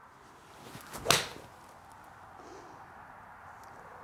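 Golf swing with a cast PXG 0211 7-iron striking a ball off a hitting mat: a swish that builds into a single sharp impact about a second and a third in. It is a decently struck shot.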